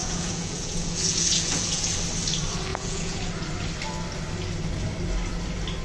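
Hot oil sizzling in a shallow frying pan as pieces of marinated fish are laid in to shallow-fry, the sizzle flaring up about half a second in. A single sharp click comes about two and a half seconds in.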